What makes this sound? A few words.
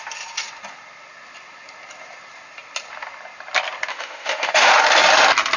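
paper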